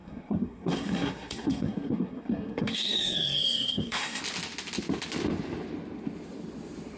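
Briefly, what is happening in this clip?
Fireworks going off: sharp bangs and runs of crackling throughout.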